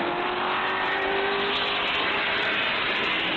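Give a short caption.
Late model race car V8 engines running practice laps, their pitch rising and falling repeatedly as they accelerate and lift.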